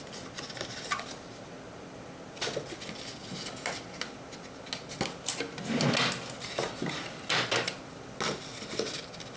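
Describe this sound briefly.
Irregular small clicks, taps and knocks of plastic PO-80 Record Factory kit parts being handled and set down on a desk, the platter disc among them.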